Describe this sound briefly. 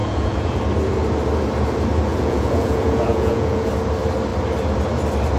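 Rubber-tyred VAL automatic metro train running at speed through a tunnel, heard from inside at the front of the car.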